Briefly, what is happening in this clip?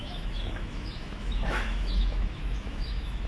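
Outdoor city-park ambience on a wet day: a steady low background rumble with scattered small ticks and bird chirps.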